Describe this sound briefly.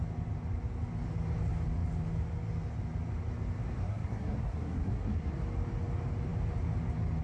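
Scania K310UB bus running at road speed, heard inside the passenger cabin: a steady low drone from its rear-mounted diesel engine and driveline.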